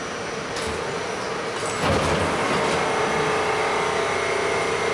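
Steady running hum of an R68 subway car's equipment with a held tone. It gets suddenly louder about two seconds in, when a steady whine joins it.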